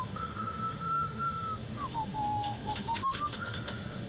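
A man whistling a few bars of a tune: a clear note held high, then dipping lower about halfway and climbing back up near the end. A quick run of sharp clicks in the second half.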